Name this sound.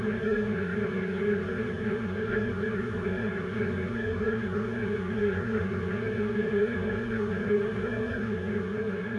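truck engine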